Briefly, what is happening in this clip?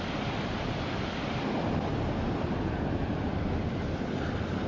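Ocean surf breaking and washing up a sandy beach in a steady, continuous rush, with wind on the microphone.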